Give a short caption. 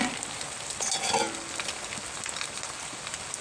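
Food sizzling in a frying pan on a wood stove, with a few sharp knocks of a utensil against the pan.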